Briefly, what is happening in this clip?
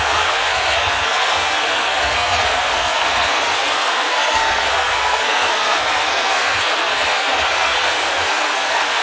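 A large congregation praying aloud all at once, many voices merging into a steady, even wash with no single voice standing out.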